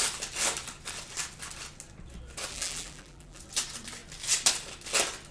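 Foil trading-card pack wrappers crinkling and rustling as packs are opened, with cards sliding out and being flicked through by hand; irregular swishes, a few louder ones in the second half.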